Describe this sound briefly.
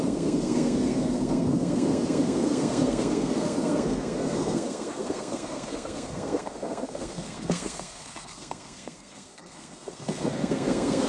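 Wind rushing over the microphone and a snowboard sliding and scraping over packed snow.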